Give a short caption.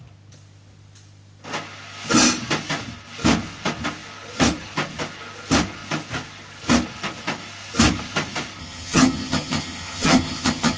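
Snare drum played with wire brushes.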